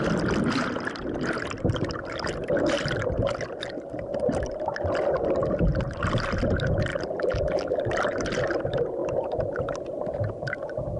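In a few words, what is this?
whitewater rapid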